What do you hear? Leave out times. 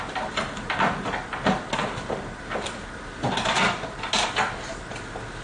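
Scattered light knocks, clicks and rustles of objects being handled and set down on a dresser top, among them a metal card tin and card boxes.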